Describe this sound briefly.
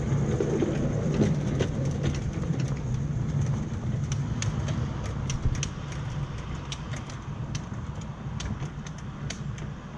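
Battery-electric 7¼ inch gauge locomotive running along the track: a steady low hum of motor and wheels, with scattered sharp clicks.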